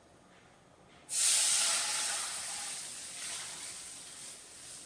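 Milk poured into a hot kadai: a sudden loud hiss about a second in, then sizzling that slowly dies down.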